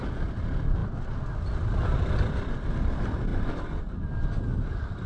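Hero Xpulse 200 4V motorcycle ridden over a wet, rough road in heavy rain: a steady rush of wind and rain on the helmet camera, with the single-cylinder engine running beneath it.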